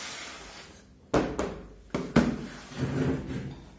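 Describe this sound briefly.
Hands handling a Bosch hard plastic tool case: scattered knocks and rustling.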